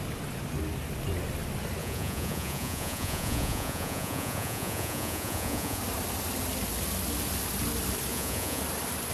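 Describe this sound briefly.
Water spilling over the stone ledges of a small stepped waterfall into a pool.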